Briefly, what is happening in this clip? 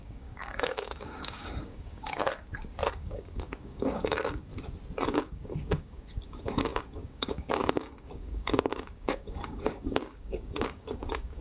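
Close-miked biting and chewing of frozen ice-cream bars: crisp crunches and sharp clicks in quick, irregular succession throughout.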